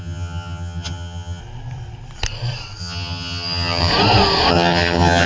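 Remora Solo hull-cleaning machine running, its motor humming steadily with a wavering whine as its backing pad sands the coppercoat antifouling on a boat hull. A couple of sharp clicks come in the first half, and the sound grows louder from about three and a half seconds in.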